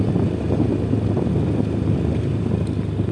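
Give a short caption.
A vehicle driving along a road: a steady engine drone and road noise, with wind rumbling on the microphone.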